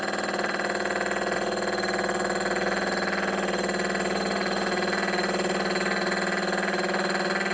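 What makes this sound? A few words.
milling machine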